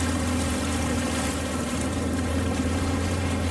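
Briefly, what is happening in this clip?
Engine of a small motorboat running steadily under way.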